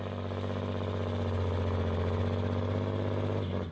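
An engine running with a steady low drone, growing louder over the first couple of seconds and cutting off just before the end.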